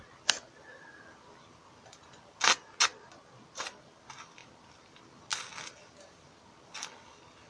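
Stick-welding arc from an electrode fed directly by 24-volt solar panels, striking and dying in short sharp crackles and snaps a second or more apart instead of holding a steady buzz. The arc won't hold because the panels lack the voltage to sustain it, which the welder himself feels.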